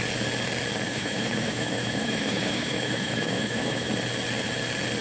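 Bunsen burner flame hissing steadily.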